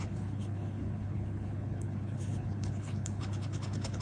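Scratch-off lottery ticket being scraped: faint, quick, light scratching strokes rubbing off the coating, over a low steady hum.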